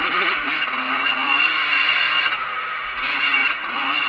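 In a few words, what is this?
dirt bike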